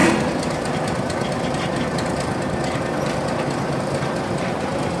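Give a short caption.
Small mine locomotive running along the track: a steady engine and wheel noise.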